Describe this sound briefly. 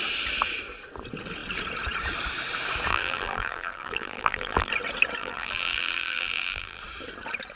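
Scuba diver breathing through a regulator, heard underwater.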